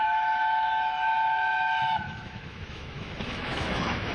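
Steam locomotive 60163 Tornado sounding its whistle, a steady chord of several notes that stops about two seconds in. Then the locomotive rumbles and hisses past close by, the noise building as it draws level.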